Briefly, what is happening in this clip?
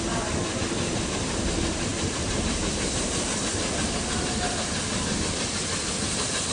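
LNER Peppercorn A1 Pacific steam locomotive approaching.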